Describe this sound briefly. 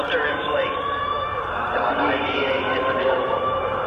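A low background haze.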